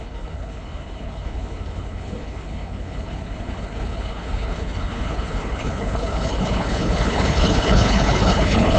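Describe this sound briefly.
Freight train approaching and passing close by.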